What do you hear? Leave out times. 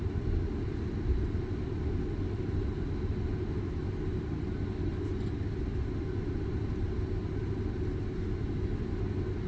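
Steady low rumble inside a Boeing 747 cockpit as the jet taxis after landing: engine noise and ground roll.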